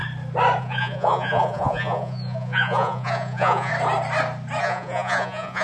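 A small terrier barking and yipping in quick, repeated calls, several a second, over a steady low hum.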